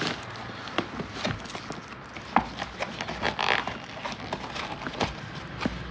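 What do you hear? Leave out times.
Cardboard takeaway box being opened by hand and its paper lining unfolded: irregular crackling and rustling with scattered sharp taps and clicks.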